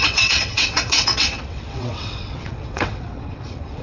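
Steel parts of a hydraulic press frame clinking and rattling as they are handled and fitted: a quick run of about ten sharp metallic clinks in the first second and a half, then a single click about three seconds in.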